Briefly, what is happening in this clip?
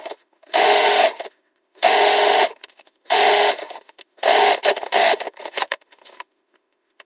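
Brother SQ9185 computerized sewing machine stitching fabric strips in short runs, its motor starting and stopping.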